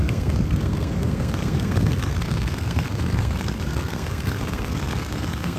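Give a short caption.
Heavy rain falling steadily on a hammock tarp.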